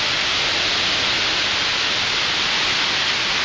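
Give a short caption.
Heavy rain falling steadily, a dense even hiss.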